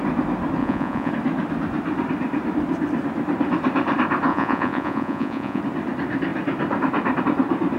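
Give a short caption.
Ja 1271, a New Zealand Railways Ja-class 4-8-2 steam locomotive, and its train run past with a steady rumble that swells and eases a few times.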